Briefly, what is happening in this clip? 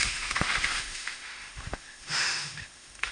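Bicycle rolling over rough dirt and leaf litter, a rattling rumble with wind on the microphone that fades as the bike slows to a stop.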